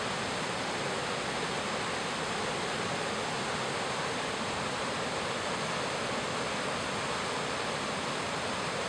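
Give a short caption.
Creek waterfall spilling over stepped rock ledges into a pool: a steady, even rush of falling water.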